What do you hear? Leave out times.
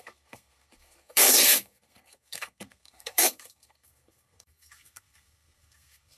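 Cardboard box, bubble wrap and paper rustling and crinkling as an order is packed by hand.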